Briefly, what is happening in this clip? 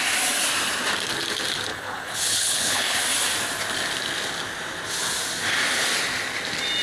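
Automatic vertical salt-packing machine running, forming, filling and sealing a film tube into small sachets.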